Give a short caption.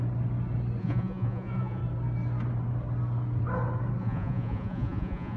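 A steady low hum of aquarium equipment over a background of shop noise.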